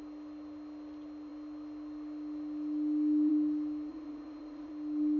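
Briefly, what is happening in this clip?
A 300 Hz test sine tone through a speaker, passing through an op-amp bridged-T peak filter.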